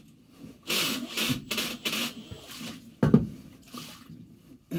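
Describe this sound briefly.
Sewage water sloshing and splashing in a flooded clay sewer cleanout as a line is worked in it and a wad of tree roots is hauled up out of the pipe.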